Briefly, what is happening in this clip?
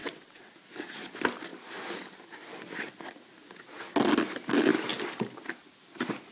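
Soft-sided fabric tackle bag being handled: rustling fabric and small irregular clicks and knocks as items go back into its front pocket and the pocket is zipped shut.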